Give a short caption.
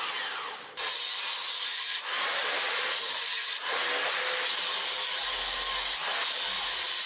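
Angle grinder grinding on a steel frame rail in several long runs, its pitch falling as it winds down between runs.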